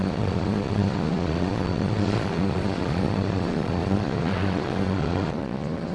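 A steady low mechanical hum, louder between about half a second and five seconds in.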